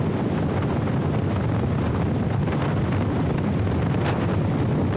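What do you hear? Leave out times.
Wind rushing and buffeting over the microphone of a moving vehicle, mixed with the vehicle's engine and tyre noise.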